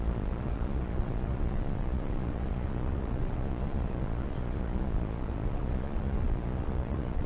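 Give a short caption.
Steady, unchanging rumbling noise, heaviest in the low end: the masking sound bed of a subliminal track. A few faint, short high chirps come through now and then.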